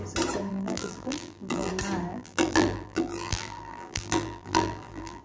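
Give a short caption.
A perforated metal spatula stirring and scraping raw peanuts as they roast in a nonstick kadhai.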